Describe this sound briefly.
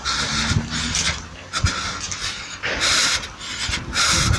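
A person panting hard in irregular breaths, out of breath from climbing a hill path on foot.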